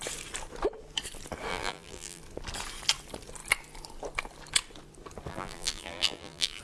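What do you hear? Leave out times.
Close-miked chewing and biting of spicy instant noodles and century eggs: a steady run of wet mouth clicks and smacks.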